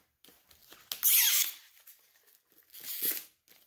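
Clear plastic wrap being torn and pulled off a cardboard product box: a loud rip about a second in, a shorter one near the three-second mark, and small crinkles between them.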